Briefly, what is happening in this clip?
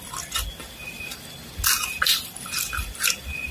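Close-miked eating sounds: crisp crunching and chewing of fried mole crickets and worms, with a metal spoon clinking and scraping on the plate.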